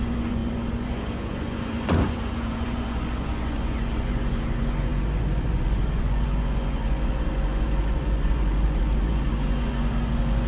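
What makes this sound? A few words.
car door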